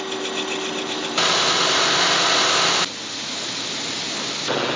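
Pan-factory machinery in quick succession. First a forming press runs with a steady hum. About one and a half seconds in, a loud spray hiss of coating being sprayed onto pans starts, then drops to a softer hiss. Near the end, a pan spins against an abrasive strip with a rising machine whirr.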